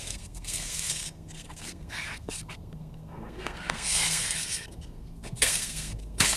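Coconut palm fronds rustling and scraping in several bursts as they are pushed about and cut, with a few small clicks and a sharp crack near the end.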